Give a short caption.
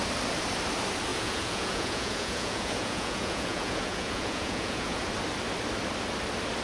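Waterfall.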